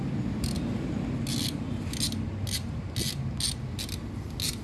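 A hand ratchet clicking in short bursts, about two a second, as the bolts of an engine's rear crankshaft oil seal retainer are tightened, over a steady low hum.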